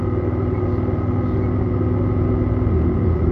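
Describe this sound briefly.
Distant boat engine droning steadily over a low rumble.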